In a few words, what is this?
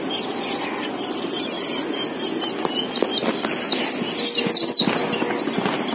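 birds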